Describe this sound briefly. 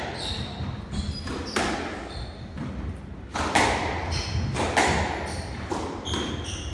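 Squash rally.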